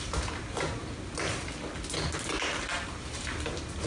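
Glue slime being kneaded and stretched by hand to work in laundry-detergent activator, giving about half a dozen faint, sticky clicks; the slime is still a little sticky.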